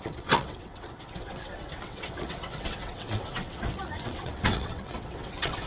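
Racing pigeons cooing at the loft, with a sharp knock about half a second in and a few lighter knocks later.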